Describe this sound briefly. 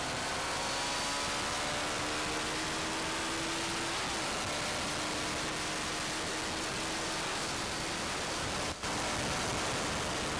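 Sport motorcycle engine running hard at high revs, its pitch climbing slowly as the bike accelerates near top speed, under a loud, steady rush of wind noise.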